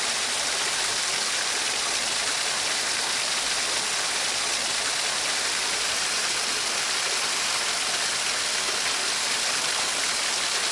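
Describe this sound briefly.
A small woodland stream spilling over a low cascade.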